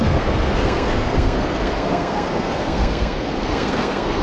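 Strong river current rushing past a solo whitewater canoe, with wind buffeting the microphone: a steady rushing noise.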